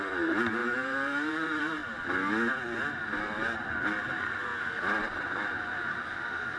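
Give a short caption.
1989 Honda CR250 single-cylinder two-stroke motocross engine at race speed, its pitch repeatedly climbing and falling with throttle and gear changes.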